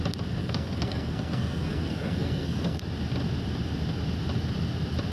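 Steady engine and road noise of a moving vehicle, heard from inside its cabin through the closed window, with a few light clicks or rattles.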